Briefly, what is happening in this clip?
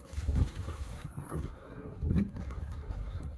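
Wind buffeting the microphone in gusts over choppy water lapping at a small boat.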